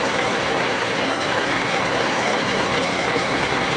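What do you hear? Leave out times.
Kioti CS2220 sub-compact tractor's three-cylinder diesel engine idling steadily, still cold just after a cold start at −22 °C.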